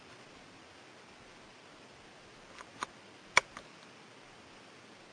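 Steady hiss with three small, sharp clicks a little past two and a half seconds in, the last and loudest close to four seconds.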